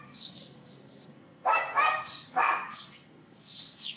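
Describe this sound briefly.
Dog yapping.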